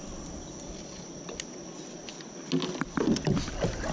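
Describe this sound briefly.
Water sloshing against a plastic sit-on-top kayak.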